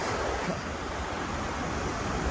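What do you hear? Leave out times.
Steady rushing of ocean surf and wind, with wind rumbling on the microphone.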